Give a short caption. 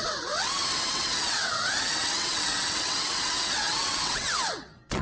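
FPV quadcopter's motors and propellers whining, the pitch rising and falling with the throttle.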